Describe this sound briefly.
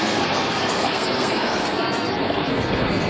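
Heavy ocean surf: big waves breaking and surging white water over a rock shoreline, a steady rush of noise.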